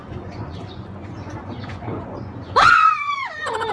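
A sudden high cry about three seconds in, sliding down in pitch over about a second and a half, with a second, lower cry also falling in pitch overlapping it near the end.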